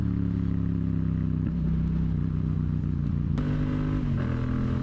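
Yamaha XSR700's parallel-twin engine with a Yoshimura exhaust, heard while riding: a steady engine note that changes pitch in sudden steps twice, with a brief click at the second step.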